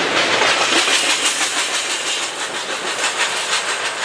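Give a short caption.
Double-stack intermodal freight train rolling past and away, its wheels clicking rhythmically over the rails, the sound fading steadily as the last cars recede.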